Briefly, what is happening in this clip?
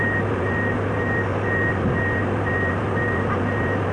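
SANY SR285R rotary drilling rig's travel alarm beeping at an even pace over the steady drone of its diesel engine as the crawler rig moves.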